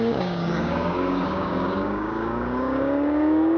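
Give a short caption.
Porsche 911 flat-six engines.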